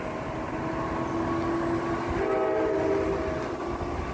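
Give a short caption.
Train horn sounding a chord of several notes at once.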